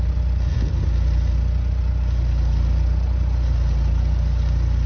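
Flux-core wire-feed arc welding on steel: the arc crackling and sizzling steadily, over the low steady hum of an engine running.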